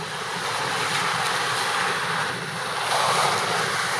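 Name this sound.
ocean waves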